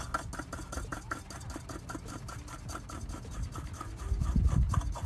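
New spin-on oil filter being threaded onto its housing by hand: a quick, even run of scraping, rubbing ticks. A louder low thump comes about four seconds in.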